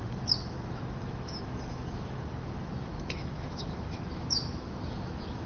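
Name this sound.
bird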